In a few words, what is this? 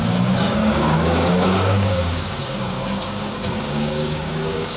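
birds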